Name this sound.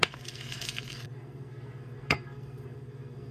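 dishes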